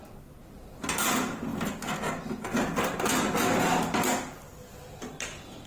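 Thin copper plates clinking and scraping against each other and their metal binding rings as they are turned over. A run of clattering about three seconds long, then a single sharp click.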